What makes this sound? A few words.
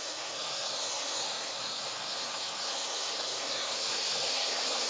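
belt sander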